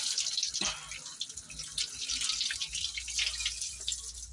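Green engine coolant draining from under the engine in a steady stream, splashing onto the floor.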